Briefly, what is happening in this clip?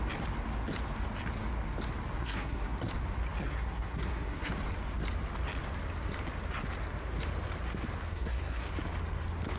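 Footsteps of a walker on a packed dirt trail at a steady walking pace, a run of irregular soft knocks, over a steady low rumble.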